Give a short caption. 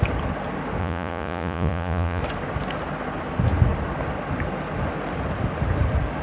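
Steady rushing wind noise on the microphone with irregular low buffets, over a few faint clicks from hand-mixing rice and curry and eating.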